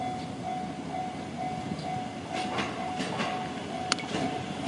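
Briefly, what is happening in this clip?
Level-crossing alarm ringing steadily with an evenly repeating tone. A JR E257 series electric limited express pulls out toward it.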